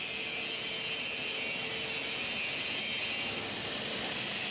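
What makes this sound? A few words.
hydraulic pump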